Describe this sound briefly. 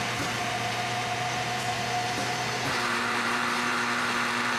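Hardinge HLV-H toolroom lathe's spindle drive running with nothing in the spindle.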